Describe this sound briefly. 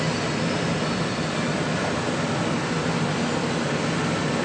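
Steady hum and rush of air conditioning running in a small showroom, with a low drone underneath.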